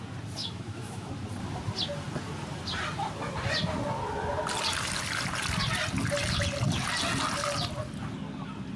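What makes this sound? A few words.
rooster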